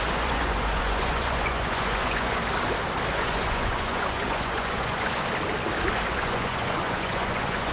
Łyna-Zamek - River Łyna near Olsztyn's castle (2)
Without footsteps sound.
21 November 2011, 16:15